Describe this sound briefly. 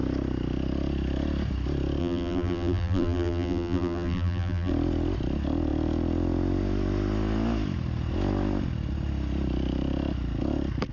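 Dirt bike engine revving up and down repeatedly under race riding, with clatter and a few sharp knocks from the bike.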